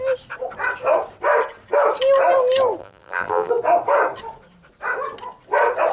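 Dogs vocalizing in a run of short yips and whines, with one longer whine a little over one and a half seconds in, as they crowd for attention.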